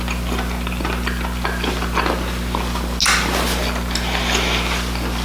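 Close-miked chewing of king crab meat: soft wet mouth clicks and smacks, with one sharper smack about three seconds in. A steady low hum runs underneath.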